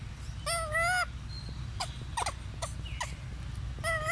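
Short, clear animal calls in two quick pairs, each call slightly rising, with a few sharp clicks between the pairs.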